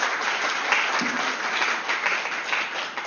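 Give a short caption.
A small audience applauding after a talk.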